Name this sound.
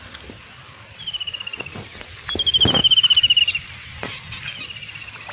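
animal call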